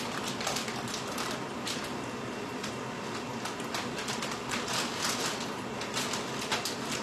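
Hands handling dishes and plastic bags, making irregular crinkles and sharp clicks over a steady hiss.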